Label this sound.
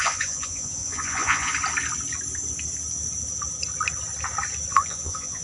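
water splashing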